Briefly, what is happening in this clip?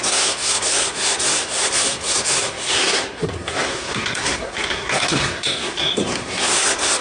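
Hand block sanding of a car trunk lid's primer surfacer with 220-grit paper on a sanding block.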